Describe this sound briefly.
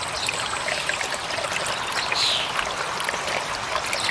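Water trickling and splashing steadily, with many small bright plinks of drops throughout.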